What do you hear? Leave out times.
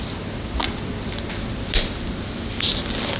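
Kitchen-utensil handling while whipped cream is piled onto a sponge cake: several sharp clicks and taps.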